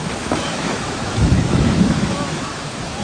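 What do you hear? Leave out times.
Heavy rain pouring steadily.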